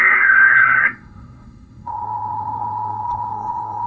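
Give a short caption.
SAGE 1822 EAS ENDEC sending an Emergency Alert System alert for a severe thunderstorm warning.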